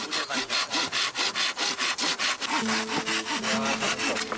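Hand saw with a red handle cutting through a green bamboo pole, in quick, even rasping strokes about four a second.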